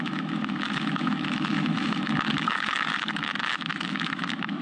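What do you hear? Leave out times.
Motorcycle riding at motorway speed through heavy rain: a steady rush of wind and rain noise on the camera, with the engine running underneath.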